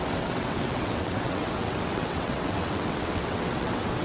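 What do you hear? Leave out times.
Steady rushing noise of a river in flood, fast floodwater churning in heavy standing waves.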